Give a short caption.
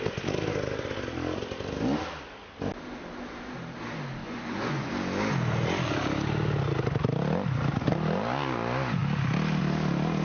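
Dirt bike engines revving, the pitch rising and falling as the throttle is worked.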